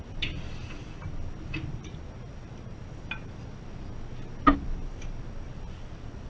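Scattered light clicks and clinks of metal turning tools and lathe fittings being handled at a stopped wood lathe, with one sharper knock about three-quarters of the way through.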